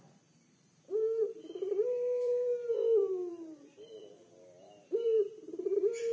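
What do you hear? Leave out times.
Puter dove (domestic collared dove) cooing.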